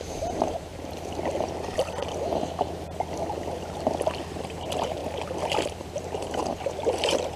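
Water sloshing and gurgling against a float tube moving across a lake, with small irregular splashes.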